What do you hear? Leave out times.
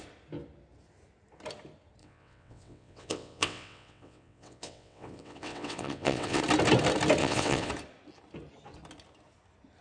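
Flat-bed sewing machine with a roller presser foot stitching through a leather sandal upper, running in two spells.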